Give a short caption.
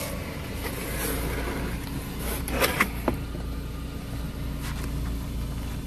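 Steady low hum of a car's running engine heard inside the cabin.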